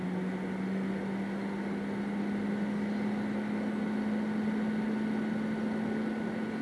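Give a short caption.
Electric locomotive standing at a station platform, humming.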